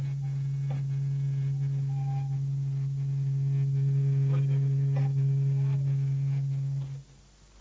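A loud, steady low hum with faint clicks over it, cutting off suddenly about seven seconds in.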